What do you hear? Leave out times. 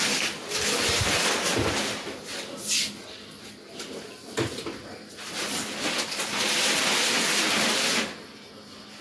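Aluminium kitchen cabinet doors being handled, with scattered faint clicks and knocks as they swing and shut.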